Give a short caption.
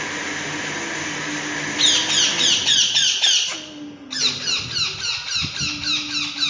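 Baby parakeets giving rapid, squeaky begging calls while being hand-fed.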